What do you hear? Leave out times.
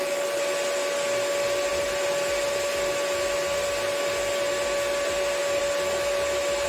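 TIG welding set running during welding of a steel tube stand: a steady fan-like hum with a constant tone.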